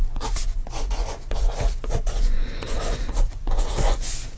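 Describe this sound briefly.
Pen writing by hand on art-journal paper: quick scratching strokes in short runs.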